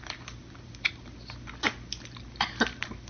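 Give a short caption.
Mouth sounds of a person eating a sour hard candy: faint, irregular wet clicks and smacks of the candy against tongue and teeth, over a steady low hum.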